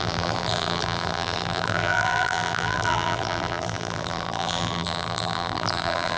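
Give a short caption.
Basketball game sounds on a hardwood gym floor: a ball bouncing, short sneaker squeaks and background voices.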